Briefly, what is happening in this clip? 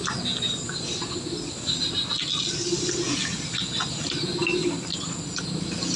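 Close-up eating sounds of a person chewing and picking apart fried smashed pigeon with her fingers: wet mouth and finger sounds, with sharp clicks and snaps now and then as the small bones and crisp skin are bitten and pulled.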